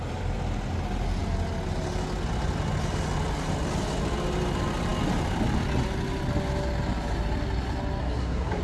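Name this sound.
diesel engine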